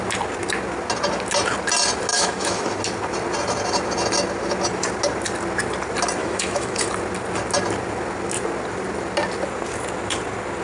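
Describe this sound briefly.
Eating sounds at close range: fingers mixing rice and curry on a metal plate, and chewing.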